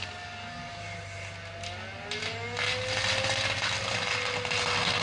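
A Seppi fixed-hammer forestry mulcher on a Cat excavator is running, over the steady hum of the excavator's diesel engine. The rotor's whine sags and dips about one and a half seconds in, then climbs back. From about two and a half seconds in it grows much louder, with a dense crackling clatter as the hammers chew through brush and branches.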